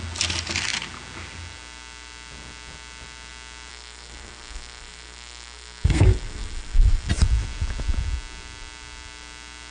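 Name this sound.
microphone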